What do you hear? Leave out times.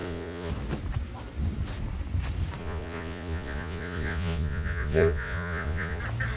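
Low wind rumble on the microphone through most of it.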